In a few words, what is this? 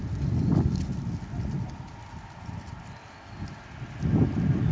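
engine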